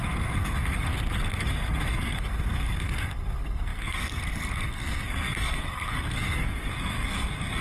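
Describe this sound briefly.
Land yacht sailing fast over hard dry lake bed: a steady rush of wind buffeting the microphone over the low rumble of the wheels rolling on the cracked playa surface.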